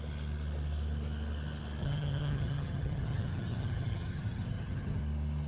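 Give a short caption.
WDM-3A diesel-electric locomotive idling, a loud steady low drone with a constant hum.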